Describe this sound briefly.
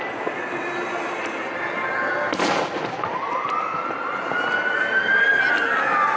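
Aerial fireworks shells bursting overhead.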